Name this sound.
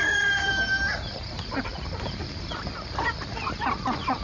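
chicken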